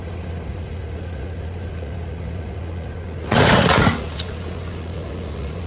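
A sudden loud clatter lasting about half a second, with two hits close together and a faint click just after, over a steady low hum.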